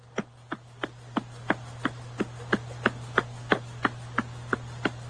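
A steady series of short, light clicks, evenly spaced at about three a second, over a steady low hum.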